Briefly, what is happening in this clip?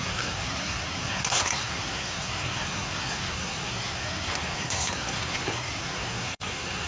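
Whole trout grilling on a wooden skewer over wood embers.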